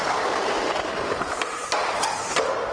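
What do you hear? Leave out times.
Skateboard wheels rolling over concrete and asphalt, broken by several sharp clacks of the board popping and landing, in a few short takes.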